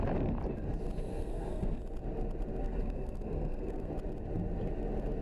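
A loud bang of a car collision, followed by a short ringing decay. Steady road and engine noise from the moving car follows.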